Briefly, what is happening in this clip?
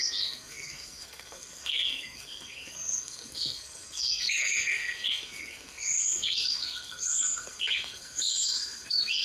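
Many birds chirping and calling in short, quick, overlapping notes, with a few sharp knocks of cookware.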